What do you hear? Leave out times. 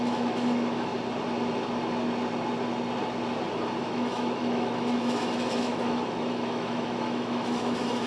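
Kalamazoo horizontal metal-cutting bandsaw running steadily, its blade cutting through a clamped metal bracket piece at an angle, with a steady motor hum.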